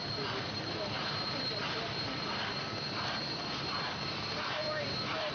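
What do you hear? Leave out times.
Union Pacific 844, a 4-8-4 steam locomotive, moving slowly.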